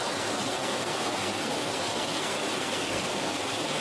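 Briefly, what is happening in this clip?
Shallow creek flowing over rocks, a steady rush of water.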